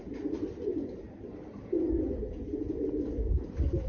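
Domestic pigeons cooing, phrase after phrase, a louder run of coos starting about halfway through, with a few low bumps near the end.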